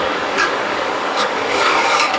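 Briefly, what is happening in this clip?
Metal ladle stirring a watery sambhar in a pressure cooker. It scrapes along the bottom and clacks sharply against the pot's sides now and then.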